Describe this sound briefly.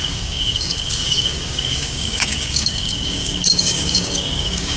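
Steady high-pitched insect chirring with no break. Over it.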